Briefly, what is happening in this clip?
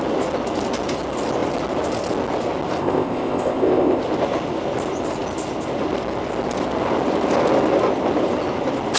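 Steady rumble and rattle inside a moving Argo Parahyangan passenger coach, its wheels running over the rails at speed.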